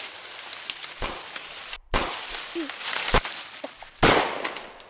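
Four loud gunshot bangs about a second apart, each a sharp crack with a short fading tail.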